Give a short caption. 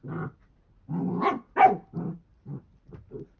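A dog barking and growling in a string of short barks.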